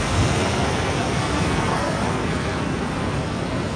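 Sea surf breaking and washing over shoreline rocks, a steady rush of water.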